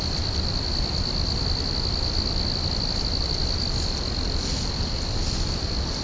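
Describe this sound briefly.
Steady insect chorus, a continuous high-pitched trill, over a constant low rumble.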